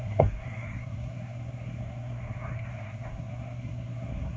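Dry-erase marker writing on a whiteboard: a sharp knock about half a second in, then a few faint scratchy strokes, over a steady low hum.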